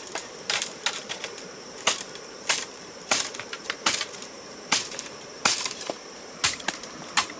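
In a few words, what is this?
dripping water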